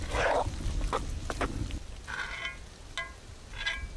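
Wooden spoon stirring thick cornmeal banosh in a cast-iron cauldron: several wet, scraping strokes over the first two seconds. Then three short pitched calls from an animal in the second half.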